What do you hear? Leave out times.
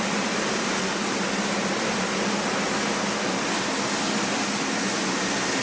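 Optical color sorter running while sorting black beans: a steady, loud machine noise with a constant low hum throughout.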